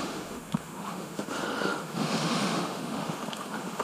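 A person breathing close to the microphone: slow, soft breaths in and out every second or two, with a few faint clicks.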